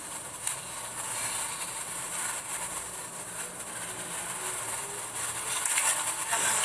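Steady background hiss with a faint click about half a second in.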